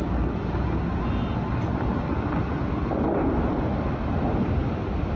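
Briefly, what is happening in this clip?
Wind buffeting the microphone over a steady, distant city roar of traffic heard from high above the street.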